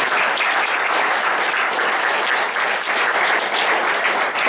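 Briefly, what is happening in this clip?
Audience applauding, a dense and steady clapping from many hands.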